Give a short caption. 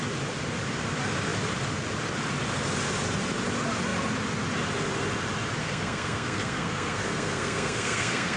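Steady road noise inside a moving car: engine and tyres running on a wet road, a constant low rumble with a hiss on top.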